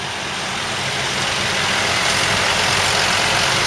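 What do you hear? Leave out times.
Heavy-haul truck's diesel engine running as the tractor unit slowly pulls a low-loader trailer carrying a tram car, getting louder as the truck comes close past.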